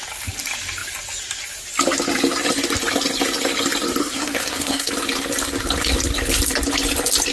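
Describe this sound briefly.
Spring water running steadily.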